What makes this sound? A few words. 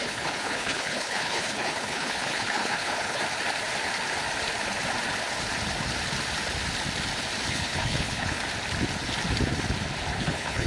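pouring water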